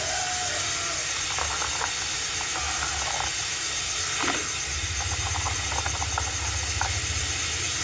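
Pot of water with sliced koro bean pods heating on a gas stove burner: a steady burner hiss with small ticks and pops from the warming water. A low rumble grows stronger about five seconds in as the water nears the boil.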